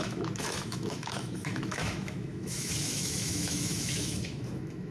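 Several knocks and clatters, a sharp one about two seconds in, then water running from a sink faucet for about two seconds.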